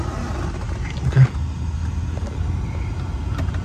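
Low, steady hum of background noise inside a parked car with the engine off, with a single spoken "okay" about a second in.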